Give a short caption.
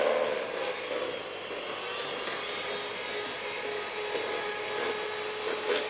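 Electric hand mixer running steadily, its beaters whirring and scraping through thick mascarpone and egg-yolk cream in the bowl. There are a couple of sharp knocks.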